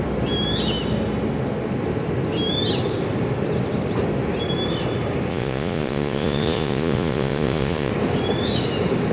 A warm and sunny day at the Historic Delfshaven. You can hear the birds flying around and moving in the water as well as few people passing by. At 4´55 you can hear the carillon from Pelgrimvaderskerk. Recorded with a parabolic Dodotronic mic
Zuid-Holland, Nederland, 19 July 2021, 12:55